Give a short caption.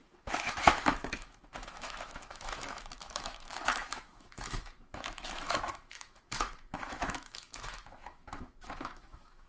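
Plastic trading-card packaging crinkling and tearing open in irregular, crackly bursts.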